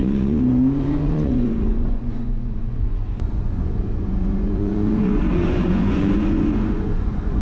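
Ferrari Portofino's twin-turbo 3.9-litre V8 heard from inside the cabin under acceleration. It rises in pitch and drops abruptly at an upshift a little under one and a half seconds in, then pulls on at a steadier pitch with smaller rises and falls. A hiss of road and wind noise swells in the middle.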